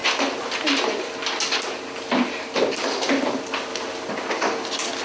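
Room noise: scattered rustles, light clicks and knocks over a steady faint hum, with faint murmured talk.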